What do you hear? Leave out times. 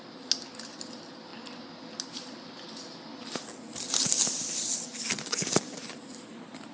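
Rustling and scattered clicks of a phone being handled with its lens covered.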